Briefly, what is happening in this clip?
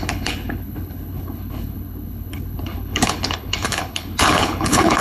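Plastic seed packet crinkling as it is handled in the hands.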